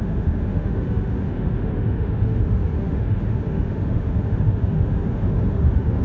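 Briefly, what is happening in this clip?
Steady road noise heard inside a moving car's cabin: a low, even rumble of the tyres and car on the road.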